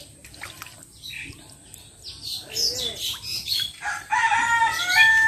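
A rooster crowing once, a long call starting a little over three and a half seconds in, with small birds chirping throughout.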